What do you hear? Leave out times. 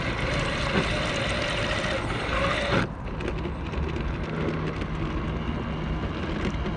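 The electric motor and gears of a cheap HB Toys RC crawler truck running as it drives through water and mud.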